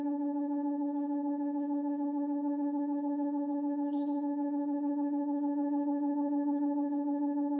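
Chladni plate driven by a steady tone at the note D (about 288 Hz in A=432 tuning), one unchanging pitch with overtones and a slight waver, as the sand holds its nodal pattern.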